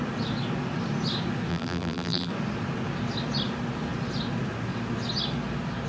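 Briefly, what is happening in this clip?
Electric bouncy-castle blower running steadily as it inflates the castle, with small birds chirping over it.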